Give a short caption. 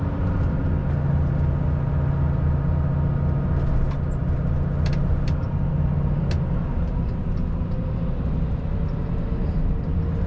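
Volvo FH 540 truck's six-cylinder diesel engine running steadily while driving, with tyre and road noise and a few light clicks.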